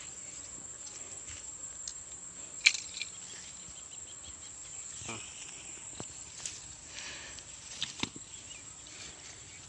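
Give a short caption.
Outdoor ambience with a steady high-pitched insect drone, overlaid by scattered rustles and clicks as a caught catfish is handled on the grass.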